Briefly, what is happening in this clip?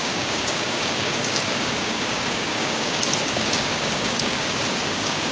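Steady rain falling on a wet paved yard and puddles, an even hiss with scattered drop ticks.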